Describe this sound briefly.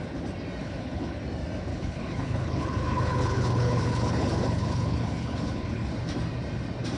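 CN double-stack intermodal freight train rolling past, its well cars making a steady rumble with clickety-clack of wheels over the rails.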